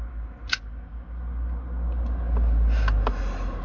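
A man smoking a cigarette during a pause, with a sharp click about three-quarters of a second in and a few faint ticks. A low rumble grows louder in the second half, and a brief hiss comes near the end, fitting an exhale.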